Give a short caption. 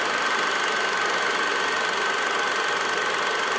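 A small electric motor running steadily at high speed, with a constant high whine over a noisy hum.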